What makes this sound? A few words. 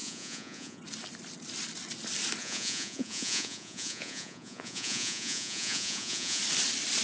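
leaves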